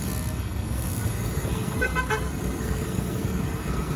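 Road traffic: motorcycle and scooter engines running past with a steady rumble, and a vehicle horn giving a few quick short toots about two seconds in.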